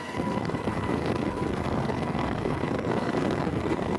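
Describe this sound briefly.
Steady rushing engine and wind noise of an aircraft or helicopter filming from the air, with a faint steady whine.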